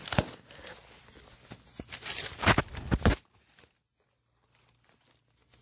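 Cardboard box and packing being torn open and crinkled, with a sharp knock early on and a cluster of loud knocks a little before the middle. The sound then cuts off suddenly to silence for the last couple of seconds.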